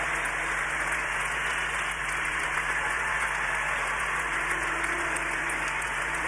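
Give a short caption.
A large audience applauding: dense, steady clapping from a big crowd at the close of a speech.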